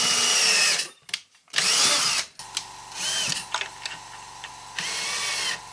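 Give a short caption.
Cordless drill-driver running in bursts into a wooden cabinet panel, with its pitch rising and falling.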